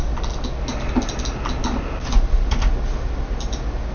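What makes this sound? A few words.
computer mouse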